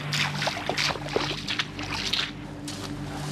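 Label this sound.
dog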